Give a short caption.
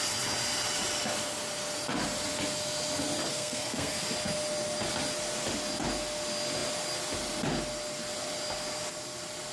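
Bagless cylinder vacuum cleaner running steadily with a thin whine as its floor head is pushed over a laminate floor, with a few sharp knocks along the way.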